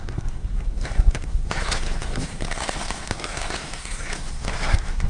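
Leaves rustling and small crackles as a leaf-wrapped bundle is lifted out of a smouldering earth pit, with two short louder rustles about two and five seconds in, over a steady low rumble.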